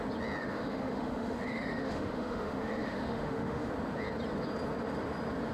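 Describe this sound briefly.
Steady low drone and water rush of a container ship passing close by.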